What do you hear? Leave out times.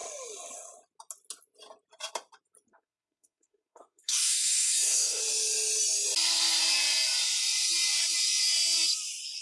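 Angle grinder with a thin cut-off disc cutting through flat steel bar, its motor whine steady under load.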